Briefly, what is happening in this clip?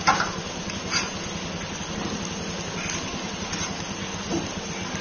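Breaded potato cutlets shallow-frying in oil in a nonstick pan, with a steady sizzle. A few light clicks of a steel fork against the pan as the cutlets are turned over.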